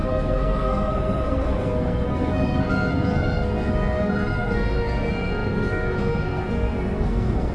neoscenes: 333 bus stop with sax